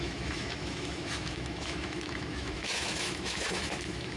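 Dry instant ramen noodles frying quietly in olive oil in a small cast-iron pot on a portable gas stove, with a faint steady sizzle and crackle. Two brief louder noises about three seconds in.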